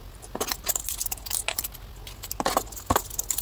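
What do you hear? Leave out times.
Cardboard and paper pieces being handled.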